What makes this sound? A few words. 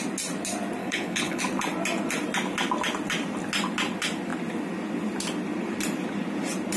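spoon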